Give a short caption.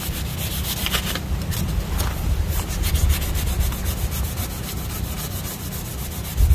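Hand sanding on the metal bell of an old steam whistle.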